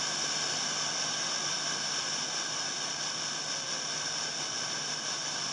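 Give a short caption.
Steady FM receiver hiss from a tuner set to 95.1 MHz, with no programme audible: the distant station, received over an unstable tropospheric path, has faded into the noise.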